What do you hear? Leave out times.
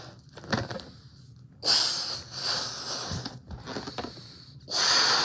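A latex balloon being blown up by mouth.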